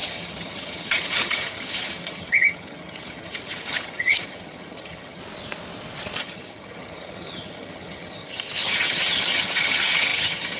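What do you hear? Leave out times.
Footsteps and rustling through dry leaf litter and forest brush, with twig snaps, over a steady high drone of insects.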